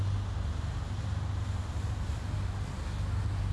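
Sightseeing boat's engine running with a steady low hum, under a constant rush of wind and water.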